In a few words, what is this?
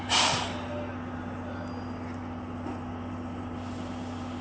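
steam locomotive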